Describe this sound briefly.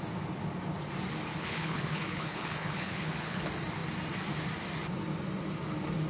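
Tomatoes and spices frying in hot oil in a cooking pan: a steady sizzle over a constant hum.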